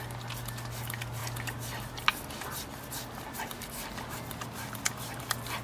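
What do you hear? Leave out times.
A husky licking the rubbery bristles of an Orapup tongue-cleaning brush: irregular wet licking and smacking clicks.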